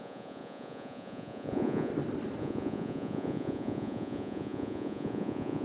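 Forced-air propane forge burner lighting off: the steady hiss of the blower air and torch jumps, nearly two seconds in, to a louder, steady rushing burn. The burn is a little uneven, what the maker calls struggling, a sign of too little gas pressure from the tank regulator and an air-fuel mixture not yet right.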